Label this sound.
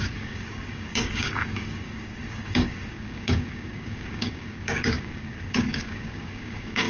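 spoon stirring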